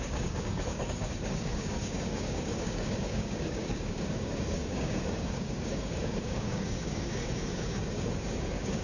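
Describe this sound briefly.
CSX freight train's open-top coal gondolas rolling past at speed: a steady rumble of steel wheels on the rails, with a dense, continuous clatter of wheels over rail joints.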